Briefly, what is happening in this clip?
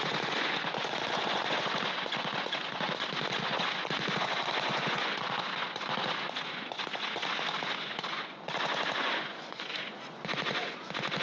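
Rapid automatic gunfire from soldiers' rifles, many shots in long bursts with short pauses between them.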